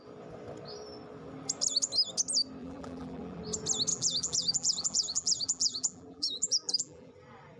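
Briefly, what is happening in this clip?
Male brown-throated sunbird (kolibri muncang) singing its rapid rolling 'tembakan' phrases.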